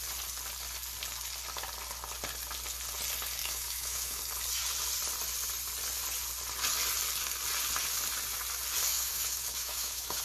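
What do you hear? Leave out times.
Mackerel fillets sizzling and frying in hot oil in a stainless steel pan.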